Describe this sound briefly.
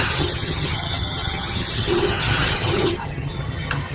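Compressed-air paint spray gun hissing in four bursts of spraying.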